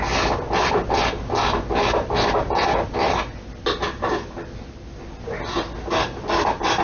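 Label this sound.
ratchet wrench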